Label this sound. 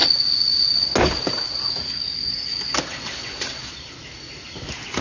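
insect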